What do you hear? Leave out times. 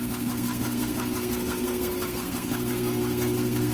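XY-BT-288 high-speed N-fold hand towel paper machine running: a steady low hum with a rapid, even clatter from its rolls.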